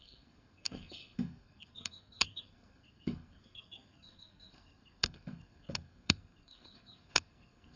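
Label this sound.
chicks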